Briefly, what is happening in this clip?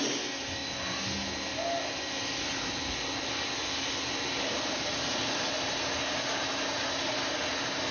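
Fadal CNC vertical machining centre cutting a metal handle blank under flood coolant: a steady hiss of coolant spraying over the cut with a constant machine tone underneath.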